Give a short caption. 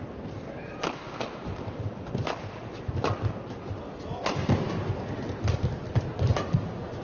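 Badminton rally.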